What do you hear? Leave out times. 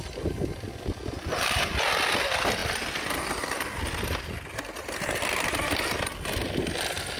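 Traxxas X-Maxx electric RC monster truck driving and accelerating over grass, its motor whining and its drivetrain grinding and rattling from damaged differential crown and pinion gears.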